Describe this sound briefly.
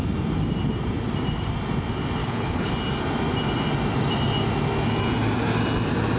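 Claas Lexion 460 combine harvester running steadily at close range, its engine and machinery droning without a break.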